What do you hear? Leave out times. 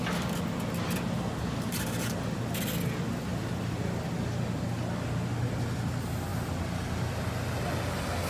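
Stainless-steel passenger railcars rolling past close by: a steady rumble of steel wheels on the rails.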